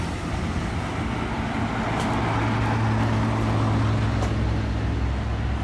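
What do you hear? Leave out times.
Heavy road traffic with diesel truck engines running at low speed.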